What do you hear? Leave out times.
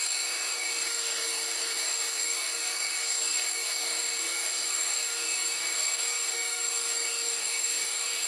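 Router spindle on a homemade CNC machine running at speed with a half-inch end mill surfacing the MDF spoilboard, a steady whine with the dust-collection vacuum drawing through the skirt.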